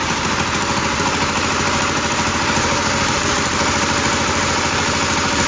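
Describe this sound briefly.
Band sawmill machinery running steadily: a continuous engine-like drone with a fast, even pulse.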